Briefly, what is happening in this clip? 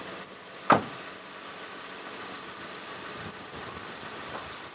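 A car engine running, with a few sharp clicks and knocks.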